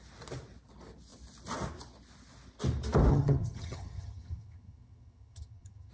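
A large stretched canvas being handled and turned on the wall, knocking into place with one loud thump about two and a half seconds in, among quieter knocks and rubs.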